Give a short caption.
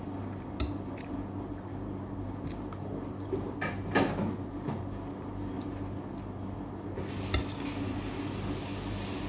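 Metal spoon clinking and scraping against a plate of rice in a scatter of sharp clinks.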